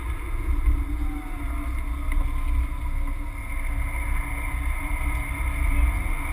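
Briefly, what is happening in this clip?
Steady low engine and road rumble heard inside the cabin of a moving Subaru Forester, with a few faint rises and falls in pitch as it drives on.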